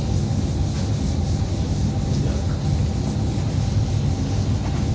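Whiteboard eraser rubbing across a whiteboard in repeated wiping strokes, over a steady low rumble.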